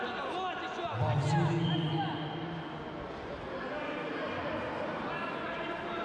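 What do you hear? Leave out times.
Several voices shouting over one another in a large gym hall, coaches and spectators calling out to the fighters during a bout.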